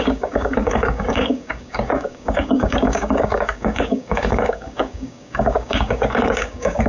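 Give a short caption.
Continuous typing on a Realforce 87U Topre keyboard, a rapid stream of keystrokes from its rubber-dome capacitive switches. The switches are lubed with Krytox 205g0 and the keycaps dampened with X-rings to silence them. The typing halts briefly a few times past the midpoint.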